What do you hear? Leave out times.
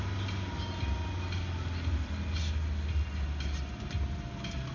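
Land Rover diesel engine droning steadily from inside the cab while driving along a rutted off-road track, with a faint whine that slowly falls in pitch and a few light knocks and rattles.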